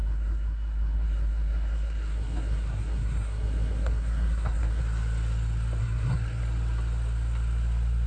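A car engine idles steadily, warming up after a cold start in freezing weather. There is a short knock right at the start and a few faint ticks later.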